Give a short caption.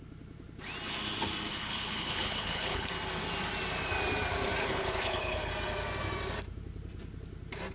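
Electric winch on a Can-Am Defender UTV pulling the stuck machine out of a creek, its motor whining in a tone that slowly sinks in pitch under load over the engine running at idle.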